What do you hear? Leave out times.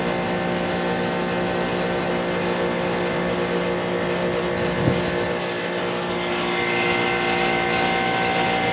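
Carrier WeatherMaker 50TCQD 12.5-ton rooftop heat pump running through a defrost cycle: its compressors hum steadily with a mechanical drone while frost melts off the outdoor coil.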